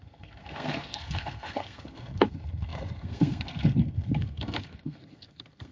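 Water sloshing and splashing as live spiny lobsters are handled out of a sea cage, with a few sharp knocks and clicks.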